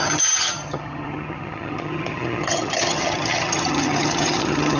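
A brief loud clatter at the start, then frothed milk poured from the steel jug of a Miroco electric milk frother into a plastic cup: a splashing, gurgling pour with small clicks, beginning about two and a half seconds in.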